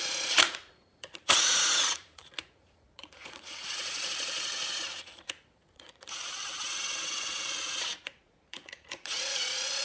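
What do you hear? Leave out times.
Makita cordless driver running main-cap bolts down into a Honda engine block, snugging them without tightening.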